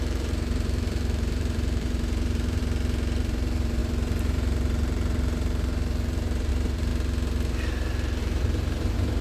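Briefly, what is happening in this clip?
Wright StreetDeck double-decker bus's diesel engine running steadily, heard from inside on the upper deck.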